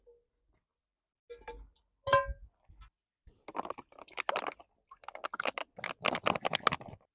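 A single ringing metal clank about two seconds in, as the lid comes off the cast-iron Dutch oven. Then cooking oil glugs and gurgles out of a plastic bottle into the pot in two pours.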